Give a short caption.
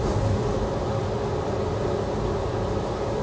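Amtrak passenger train running at speed, heard from inside the passenger car as it crosses the Benicia rail bridge.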